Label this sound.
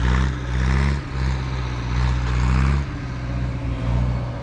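engine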